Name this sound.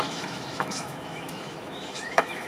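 knocks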